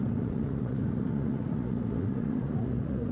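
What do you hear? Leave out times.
Steady cabin roar of an Airbus A380-841 climbing after takeoff, heard inside the cabin at a window seat over the wing: the drone of its four Rolls-Royce Trent 900 turbofans mixed with rushing air, deep and even with a low hum.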